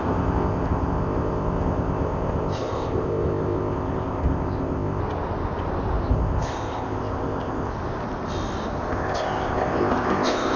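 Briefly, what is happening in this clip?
Steady rumble of wind and road noise from riding an electric scooter along city streets.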